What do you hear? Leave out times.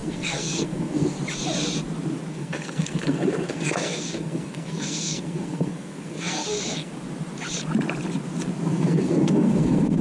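Fly line being stripped in by hand through the rod guides.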